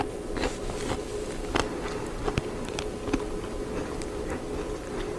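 A person biting into and chewing a piece of raw Scarlet Globe radish: faint, irregular crunches spread through the chewing.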